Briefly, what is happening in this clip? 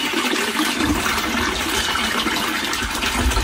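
A small rocky brook trickling steadily.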